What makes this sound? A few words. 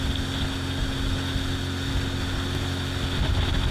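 outboard motor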